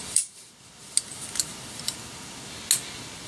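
Small metal clicks from handling a deburring tool's handle and its telescoping attachments. A quick cluster of four clicks comes at the start, then a few faint ticks and one sharp click about two and a half seconds in.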